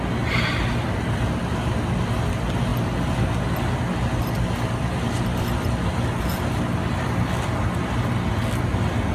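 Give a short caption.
Steady low outdoor background rumble with a faint hum, broken by a few brief soft rustles.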